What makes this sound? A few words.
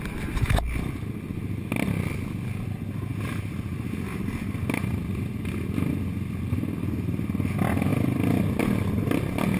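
ATV engine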